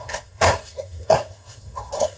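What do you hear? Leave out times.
Rustling and scratching of a yarn needle and yarn being drawn through a stuffed crocheted piece as it is handled and turned, in quick irregular bursts.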